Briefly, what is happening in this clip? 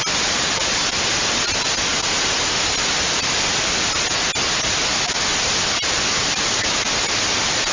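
Steady, unchanging white noise: an even hiss, strongest in the high frequencies.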